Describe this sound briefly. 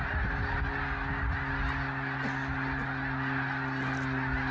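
A large flock of snow geese calling in flight, a dense, unbroken din of countless overlapping honks.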